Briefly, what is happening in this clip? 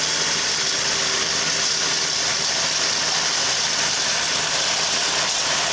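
Tractor engine running under load as it pulls a 17-shank chisel plough through dry, stony soil, over a steady rushing hiss of churned soil and stones and the rattle of the implement.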